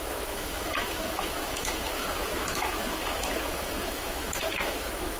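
Computer mouse clicking about eight times at uneven intervals, over a steady low background hum.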